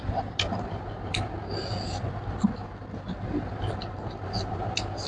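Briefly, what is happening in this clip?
Close-miked eating sounds: chewing and wet lip-smacking clicks as rice and pork are eaten by hand, over a steady background hum.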